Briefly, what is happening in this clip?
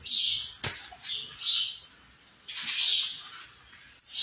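Small birds chirping: quick runs of short, high chirps with brief gaps in between.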